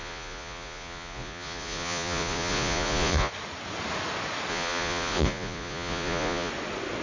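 Consumer aerial fireworks going off: two sharp bangs about two seconds apart, over a steady background hiss.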